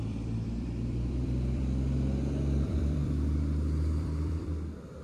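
Low engine rumble of a road vehicle going by on the avenue, swelling about halfway through and dropping away near the end.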